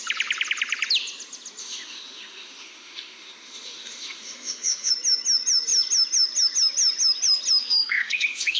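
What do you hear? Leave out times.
Common nightingale singing.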